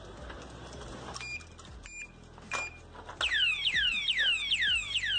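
Motion-sensing alarm padlock set off by being disturbed. It gives three short warning beeps about half a second apart, then about three seconds in its siren starts: a loud, rapid run of falling whoops, about four a second.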